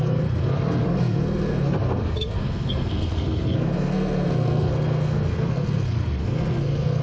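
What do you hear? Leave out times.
Sport motorcycle engine pulling through slow traffic.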